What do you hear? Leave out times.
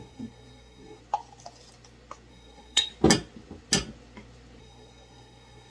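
Plastic measuring cup scooping flour from a glass jar: scattered light clicks and scrapes.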